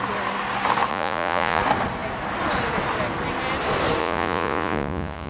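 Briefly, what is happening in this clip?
A woman speaking over steady road-traffic noise.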